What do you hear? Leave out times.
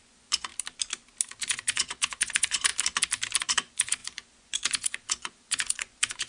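Fast typing on an SPC Gear GK540 Magna mechanical keyboard with clicky Kailh Blue switches and a one-layer tape mod.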